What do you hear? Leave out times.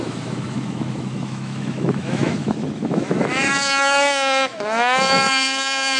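Polaris 800 RMK snowmobile's two-stroke twin revving hard as the sled approaches.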